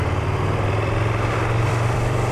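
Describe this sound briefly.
KTM adventure motorcycle's engine running steadily while riding, a low even drone.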